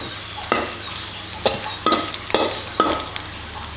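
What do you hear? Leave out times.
Chopped garlic and coriander root frying in hot oil with a steady sizzle, being stirred until fragrant.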